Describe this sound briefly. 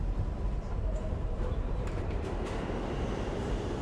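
New York City subway train running, a steady low rumble with some rattling.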